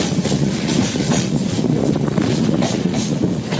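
Running noise of a moving passenger train heard from an open coach doorway: a steady rumble of wheels on rail with a repeated clickety-clack clatter, two or three knocks a second.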